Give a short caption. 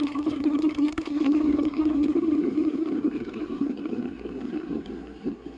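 Carbonated grape drink being poured from a can into a cup.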